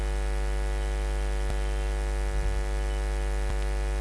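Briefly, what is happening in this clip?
Steady electrical mains hum, a low buzz with many overtones, running at an even level.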